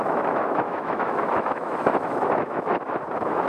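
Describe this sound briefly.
Wind buffeting the microphone on open water.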